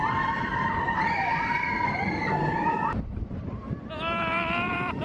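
Roller coaster riders screaming and whooping: several overlapping, long, wavering high cries, over the rumble of the coaster train running on its track.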